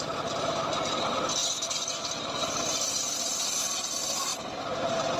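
Homemade sawmill saw running and cutting through johar wood with a steady, rasping noise. The cut turns harsher and hissier from about one and a half to four and a half seconds in.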